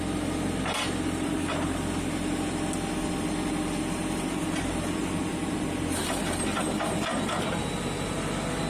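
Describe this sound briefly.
JCB 540-170 telehandler's 110 hp JCB diesel engine idling steadily, its pitch wavering slightly late on. A few short sharp knocks stand out.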